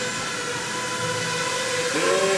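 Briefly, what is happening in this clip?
5-inch FPV racing quadcopter's four brushless motors and propellers whining steadily in flight.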